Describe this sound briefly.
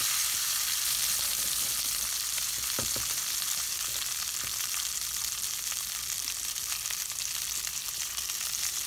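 Seasoned fries dropped into hot oil in a stainless-steel skillet, with a few clicks as the pieces land.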